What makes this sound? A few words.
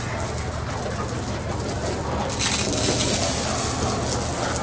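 poultry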